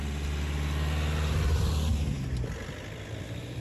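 Dacia Duster's engine pulling the SUV up a soft sandy track as it drives past: the sound builds to a peak about two seconds in, then fades as the car goes by.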